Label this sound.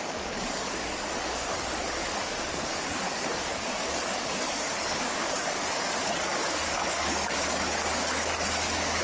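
stream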